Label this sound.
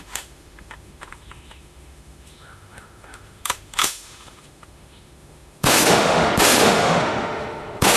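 rifle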